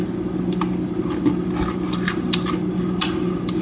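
Graham cracker being chewed: faint, irregular crisp crunches and clicks, with a steady low hum underneath.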